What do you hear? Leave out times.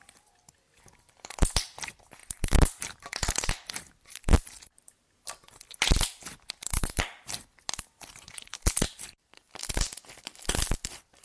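Slime being poked and squeezed by fingers.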